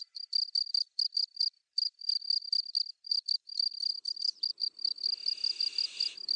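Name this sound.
insect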